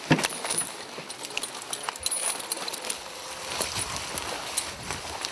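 Metal chains and snaps on cable dog leads jingling and clinking as they are handled and carried, then footsteps rustling through dry leaf litter from about three seconds in.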